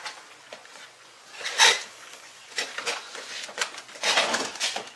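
Metal hand tools and loose hardware clinking and clattering during work in a car's engine bay: scattered sharp clinks, with one louder clank about two seconds in and a busier patch of clatter near the end.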